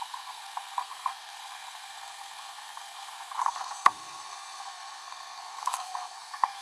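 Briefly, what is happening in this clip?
Handheld electric heat gun blowing a steady hiss of hot air, softening the kayak's plastic around the scupper hole until it goes glossy, ready for the mesh to be pressed in. Faint light crackles run through it.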